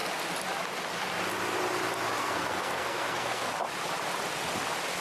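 Creek water rushing steadily over rocks, with a pickup truck's engine humming low as it drives past across the creek crossing, from about a second in until near four seconds.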